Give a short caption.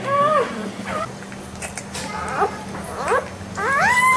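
Newborn American Staffordshire Terrier (pit bull) puppies squeaking and crying as they nurse: a string of short, high, rising-and-falling cries.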